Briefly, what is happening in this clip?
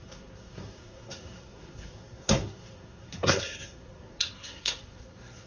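A few sharp knocks and clunks.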